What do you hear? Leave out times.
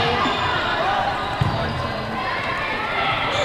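Indoor volleyball rally on a hardwood gym court: short sneaker squeaks, occasional thuds of the ball, and players' and spectators' voices calling out in the hall.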